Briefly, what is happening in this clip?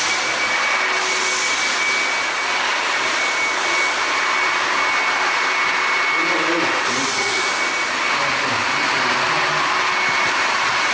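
Pressure washer running steadily, its water jet hissing on tile, with a constant high whine from the machine.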